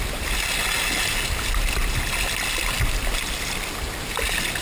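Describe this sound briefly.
A hooked striped bass thrashing at the water's surface as it is reeled in, in several short bursts of splashing.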